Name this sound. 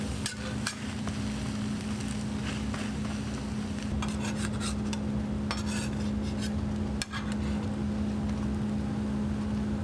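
griddle spatula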